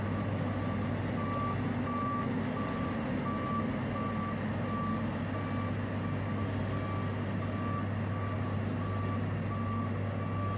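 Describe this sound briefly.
Asphalt paver's diesel engine running steadily.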